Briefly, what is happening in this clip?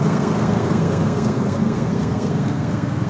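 Steady road-traffic and street noise of a busy open-air market, with vehicle engines running.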